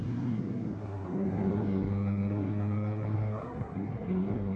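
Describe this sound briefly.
Caterpillar C15 inline-six diesel of an International 9300 truck, heard from inside the cab, pulling away and working up through its 18-speed manual transmission: the engine note climbs, drops at each gear change, and climbs again, over and over.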